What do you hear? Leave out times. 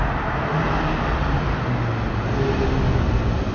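BMW G20 330i's turbocharged 2.0-litre four-cylinder on its stock exhaust, accelerating hard with the engine note rising and dropping back at each gear change.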